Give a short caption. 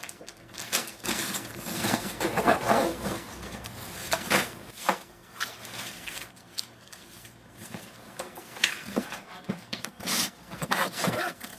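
Clothes and plastic packing bags rustling and being pushed into open hard-shell suitcases, in irregular bursts with scattered light knocks of the cases.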